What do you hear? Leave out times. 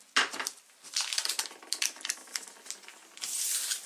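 Light metallic clicks, taps and rubbing from gloved hands handling the angle grinder's aluminium gear housing and its ball bearing, with the rustle of nitrile gloves.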